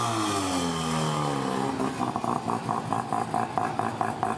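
A sports car engine revving, rising and then falling in pitch over the first second and a half, then running on with an even, pulsing note as cars drive off.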